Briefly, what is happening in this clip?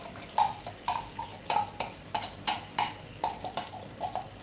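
Condensed milk heating in a little cooking oil in a frying pan.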